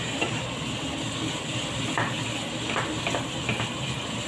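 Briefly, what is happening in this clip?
Diced ham sizzling steadily in a nonstick frying pan, stirred with a wooden spatula that knocks and scrapes against the pan every so often.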